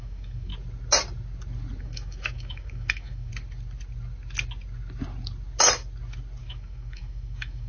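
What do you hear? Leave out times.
Small metal clock parts and a hand tool being handled as the nut and hands come off a clock movement.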